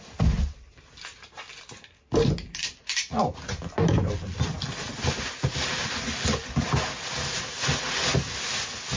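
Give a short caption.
Cardboard boxes being handled and shifted about.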